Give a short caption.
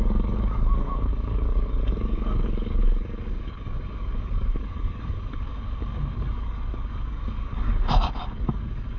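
Motorcycle engine running while riding, its revs rising and falling, over a steady low rumble.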